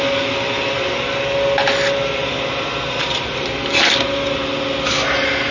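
A steady hum of shop machinery with one held tone, overlaid by a few light clicks and knocks as a length of steel rebar is handled and laid against a wooden folding rule.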